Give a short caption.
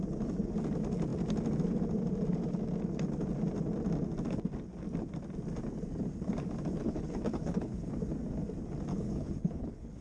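Gravity luge cart rolling fast down an asphalt track: a steady low rumble of its wheels on the tarmac, mixed with wind buffeting the microphone, and a few sharp knocks along the way.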